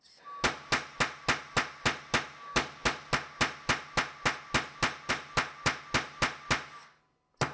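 Small propane noise cannon with a spiral-wrapped barrel firing in rapid fire. A short hiss is followed by a string of sharp bangs, about four a second for some six seconds, over a low hum. The string fades out, and a new string of bangs starts near the end.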